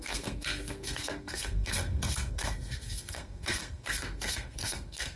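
A deck of tarot cards shuffled by hand: a quick run of soft card slaps and flicks, about three or four a second.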